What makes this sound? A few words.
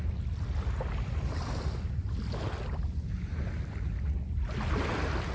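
ocean waves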